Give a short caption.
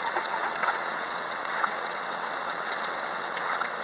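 Hot oil sizzling steadily in a cast-iron skillet frying battered green tomato slices, with scattered small pops and crackles.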